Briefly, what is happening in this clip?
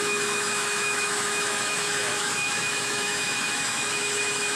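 BlackBoxVac Hurricane vacuum hold-down pump running with all four vacuum motors (both stages) on: a steady whine over a rush of air.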